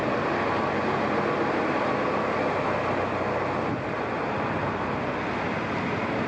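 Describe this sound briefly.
HSOR-100 diesel railcar pulling away under power: the diesel engine and the running gear on the rails make a steady, loud noise.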